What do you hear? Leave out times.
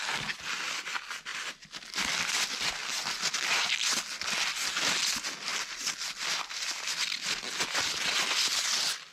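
Paper towel crinkling and rubbing as it wipes spilled clutch fluid off a motorcycle's clutch master cylinder and lever.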